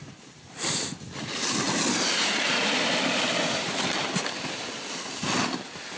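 Snowboards sliding and scraping over groomed snow: a brief scrape about half a second in, then a steady hiss that eases near the end.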